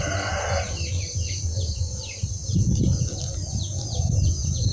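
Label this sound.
rooster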